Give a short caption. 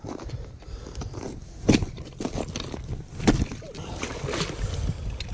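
A boot kicking a hole through the ice at an ice-fishing hole: a run of sharp, irregularly spaced thuds and cracks.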